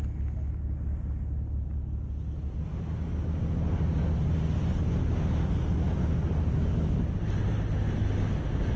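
Fishing boat's engine running low, then picking up about two and a half seconds in, with wind buffeting the microphone and water rushing past; it eases off again near the end.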